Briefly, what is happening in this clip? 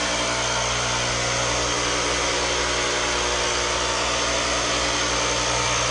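Ryobi 18V cordless fogger's battery-powered motor running steadily while it sprays a mist: a continuous, even machine hum made of several steady pitched tones.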